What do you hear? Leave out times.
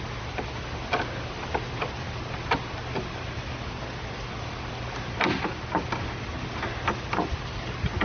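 Scattered metallic clicks and clinks of a padlock, its key and a steel gate bolt latch being handled.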